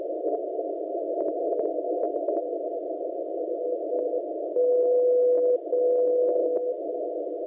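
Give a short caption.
Shortwave receiver audio through a narrow CW filter.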